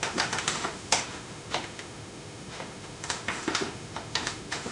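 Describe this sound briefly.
Irregular clicks, taps and short rustles of a motorcycle helmet's plastic shell and padded interior being handled and worked on by hand.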